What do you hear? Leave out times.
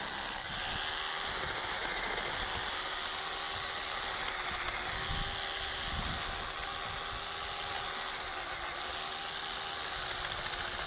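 A steady mechanical drone like an engine running, with a constant low hum.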